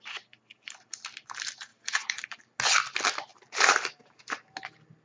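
A trading card pack's wrapper crinkling and tearing as it is opened by hand, in a quick irregular run of rustles, loudest a little past the middle.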